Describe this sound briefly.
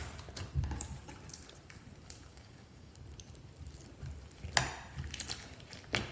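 Slime being squished and kneaded by hand in a glass bowl: irregular wet clicks, pops and crackles as it is pressed and pulled.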